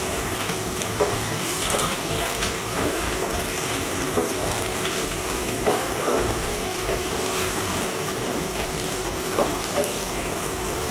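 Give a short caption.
Chicken in a thick yogurt-and-milk gravy simmering and sizzling in a nonstick pan as the gravy reduces, while a wooden spatula stirs it, scraping and knocking against the pan at irregular moments.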